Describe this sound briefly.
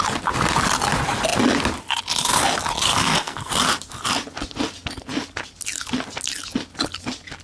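Close-miked crunching and chewing of Meoktaekkang, crisp puffed wheat snack sticks, with many sharp bites.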